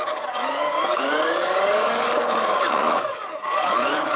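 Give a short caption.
Whine of a Kyosho Mini-Z Overland H2 Hummer RC car's small electric motor and gears, rising and falling in pitch over and over as the car speeds up and slows down.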